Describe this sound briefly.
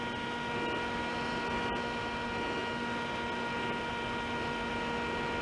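Electric motor and propeller of a Tek Sumo flying wing, heard on board in flight. A steady whine rises quickly as the throttle comes up at launch, over a rush of wind noise.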